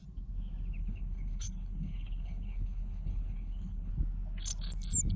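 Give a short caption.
Blue tits calling: a few short, high chirps spaced out.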